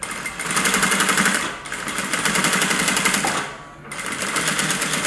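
Industrial sewing machine stitching a seam through waxed canvas, its needle running at a fast, even stroke in three runs of about a second and a half each, with short pauses between.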